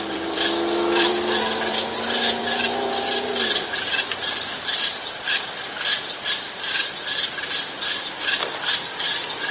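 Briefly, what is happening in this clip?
Steady chorus of night insects, a high, rapid, even pulsing that carries on without a break.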